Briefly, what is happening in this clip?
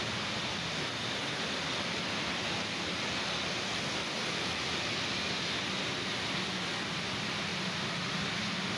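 Steady rain hiss with motorcycles and cars passing on the wet road, their engines a low hum beneath the rain.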